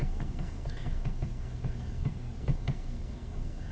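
Stylus tapping and clicking against a tablet screen while handwriting, several small irregular clicks a second, over a low steady hum.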